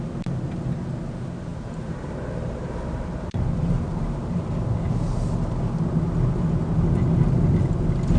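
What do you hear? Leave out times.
Mazda Demio XD's 1.5-litre turbodiesel and its tyres heard from inside the cabin while driving.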